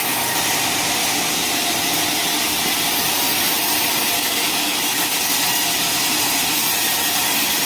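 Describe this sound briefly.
Vertical band sawmill cutting lengthwise through a large hardwood log: a loud, steady, unbroken sawing noise with the saw's drive running beneath it.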